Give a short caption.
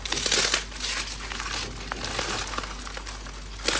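Foam-bead slime (floam) squeezed and kneaded by hand: dense crackling and crunching as the beads are pressed together, surging louder with each squeeze, over a low steady hum.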